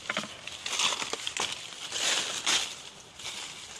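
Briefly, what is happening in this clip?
Leaves rustling and twigs and branches cracking as a person pushes through dense undergrowth, with a few sharp snaps.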